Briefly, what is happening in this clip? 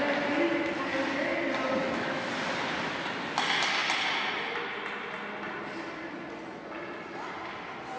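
Echoing ice-rink sounds of hockey practice: hockey sticks and pucks clacking and pucks banging off the boards in scattered sharp knocks with a ringing tail, under indistinct voices calling out across the arena.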